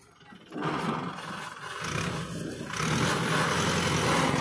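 Mahindra tractor's diesel engine running, getting louder in steps about one, two and three seconds in as it revs to pull the loaded trolley.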